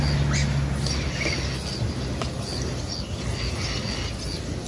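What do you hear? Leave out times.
Ducklings, likely Muscovy ducklings, peeping faintly in short high chirps that repeat throughout.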